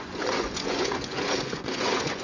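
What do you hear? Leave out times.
Hard plastic wheels of a child's ride-on toy truck rolling over a concrete driveway.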